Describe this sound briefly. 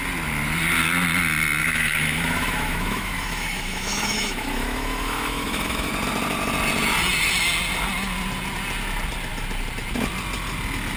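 KTM dirt bike engine heard from the rider's helmet camera while riding slowly over rough dirt, the revs rising and falling. A few sharp low thumps come through along the way.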